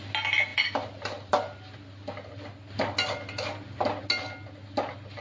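Steel spoon scraping and knocking against a metal kadai while a dry flat-bean and grated-coconut stir-fry is stirred, in quick irregular strokes about two a second.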